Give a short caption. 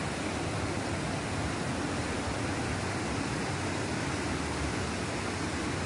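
Large waterfall running in flood, water pouring over rock ledges in a steady, loud rush of noise with no breaks.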